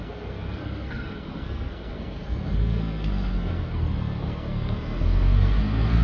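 A motor vehicle's engine hum coming closer, growing louder from about two and a half seconds in and loudest near the end.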